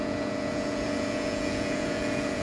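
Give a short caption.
Household electric water-pump motor, switched on by its automatic control, running with a steady hum.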